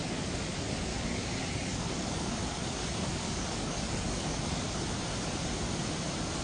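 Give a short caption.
Low, tiered forest waterfall cascades rushing steadily, swollen with muddy rainy-season water.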